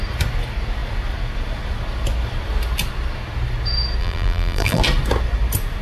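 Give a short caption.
Small handling sounds as double-sided adhesive tape is pulled from its roll and pressed around the edge of a phone's back cover.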